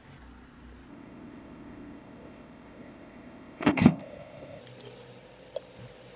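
Low steady hum with faint spoon-on-glass clicks as a seasoning sauce is worked in a small glass bowl. About three and a half seconds in comes a loud double knock, then the hum continues more evenly.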